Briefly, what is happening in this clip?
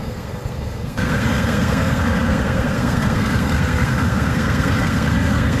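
An engine running steadily.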